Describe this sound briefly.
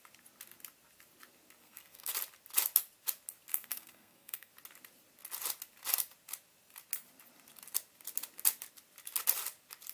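MF8 Radiolarian 2 twisty puzzle being scrambled by hand: rapid, irregular clicking and clacking of its plastic pieces as the faces are turned.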